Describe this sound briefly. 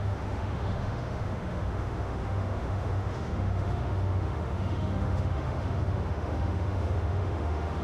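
A steady low motor rumble, like a distant engine, with a few short, high rising bird chirps above it.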